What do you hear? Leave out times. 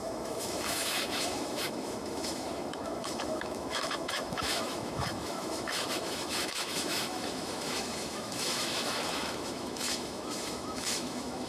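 Rustling and crackling of dry leaves, twigs and brush underfoot and against clothing as a hunter shifts and moves.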